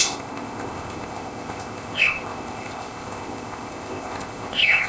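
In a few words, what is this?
rain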